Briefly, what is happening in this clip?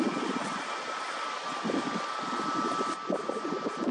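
Wind on the microphone, with irregular rustling and knocks from the camera being carried while walking.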